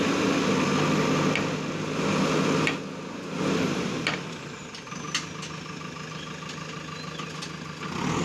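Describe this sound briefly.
JCB 3DX backhoe loader's four-cylinder diesel engine running under load, its sound swelling several times as the machine works the backhoe arm and drives over loose soil. A few sharp knocks stand out.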